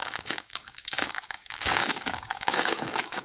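Foil wrapper of a Panini Contenders football card pack crinkling in the hands and being torn open: a dense run of rapid crackles, loudest in the second half.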